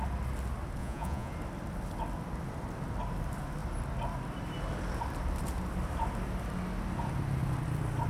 LA BAIGNOIRE DES AGITÉS/Athen's street pulse code
Athina, Greece